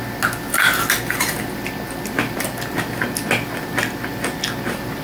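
Two people biting into small plums and chewing them: a run of faint, irregular clicks, the loudest about a second in.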